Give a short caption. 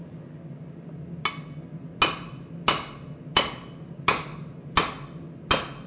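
Hand hammer striking a hot punch held upright in a glowing EN9 steel billet on an anvil, each blow a sharp, ringing metallic strike.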